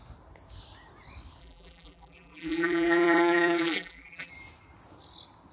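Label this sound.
cow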